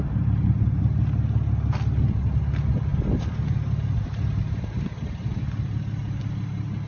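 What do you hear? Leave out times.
Toyota Supra's naturally aspirated 2JZ inline-six idling steadily through an aftermarket exhaust, just started after sitting for a while.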